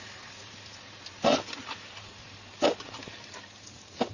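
Three sharp clacks of kitchen utensils, about a second and a half apart, against a faint steady background.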